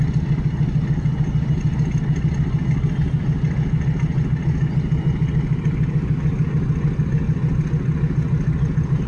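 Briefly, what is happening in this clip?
Loud, steady idling of a meter-gauge diesel locomotive's engine standing close by, a deep throbbing rumble.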